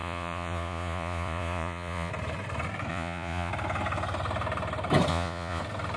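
Sonalika tractor's diesel engine running steadily as it pulls a loaded tipping trailer slowly over a dirt mound, with one sharp thump about five seconds in.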